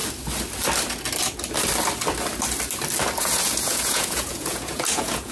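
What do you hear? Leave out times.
Plastic snack wrappers and bags crinkling and rustling as they are handled, in irregular bursts with scattered sharp knocks and clicks.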